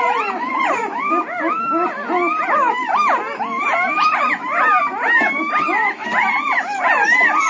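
A litter of newborn Siberian Husky puppies whining and squealing all at once, many short cries rising and falling and overlapping without a pause, one louder cry near the end.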